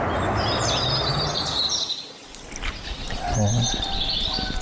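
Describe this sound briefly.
Many small birds chirping and twittering outdoors.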